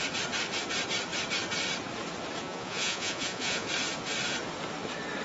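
Microfiber cloth wiping polish off plastic-chrome tail light trim in faint, quick back-and-forth strokes. The strokes come in two spells with a short pause a little after one and a half seconds in.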